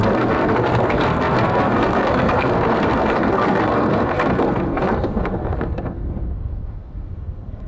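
Electric anchor windlass running, hauling galvanized anchor chain over its gypsy with a steady clatter of links. It stops about six seconds in, leaving low wind noise on the microphone.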